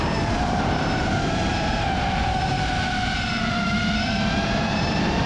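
FPV quadcopter's electric motors and propellers whining in flight, the pitch sinking gently and rising again near the end as the throttle changes, over heavy wind rumble, as picked up by a GoPro Hero 12's onboard microphone.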